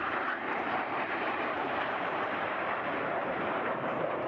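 A formation of Canadair NF-5 jet fighters flying past with the steady, loud roar of their turbojet engines.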